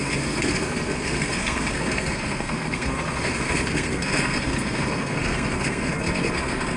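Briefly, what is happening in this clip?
TGM6V diesel shunting locomotive running along the track, its engine drone and wheel-on-rail noise steady.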